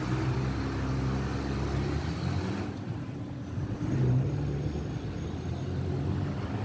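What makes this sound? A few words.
vehicle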